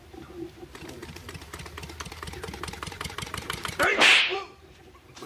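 An engine-like sputtering sound over a low hum, like a motorcycle revving, its pulses quickening for about three seconds, then a short loud hissing burst about four seconds in.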